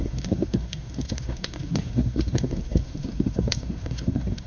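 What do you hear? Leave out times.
Wood fire burning in a fireplace: a steady low rush of flames with frequent, irregular crackles and pops from the burning logs.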